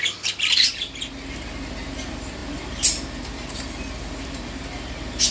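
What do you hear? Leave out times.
Kakariki parakeet calling.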